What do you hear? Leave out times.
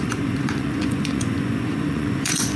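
Light clicks of a Jaguar key fob's metal emergency key blade being worked into its slot in the plastic fob: a few scattered ticks.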